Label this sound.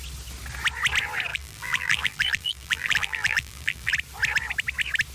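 quail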